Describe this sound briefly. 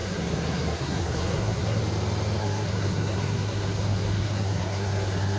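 Diesel engine of a Scag Turf Tiger commercial zero-turn mower running steadily as the mower drives across a lawn.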